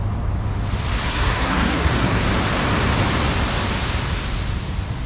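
Low wind rumble on the microphone, with a rushing hiss that swells up about half a second in and fades away near the end.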